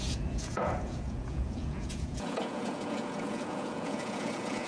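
One sharp knock less than a second in. From about halfway there is a faint, steady rubbing: fine steel wool scrubbing rust off the steel blade of an old drawknife.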